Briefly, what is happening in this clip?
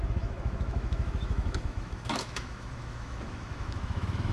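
Honda Super Cub C125's air-cooled single-cylinder engine and exhaust on the move.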